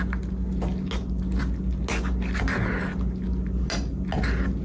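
A spoon stirring rehydrating freeze-dried rice, black beans and chicken in broth in a bowl: faint soft squishing, with a sharp click of the spoon about two seconds in and again near the end.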